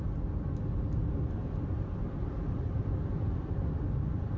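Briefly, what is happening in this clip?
A car's road noise heard from inside the cabin while driving.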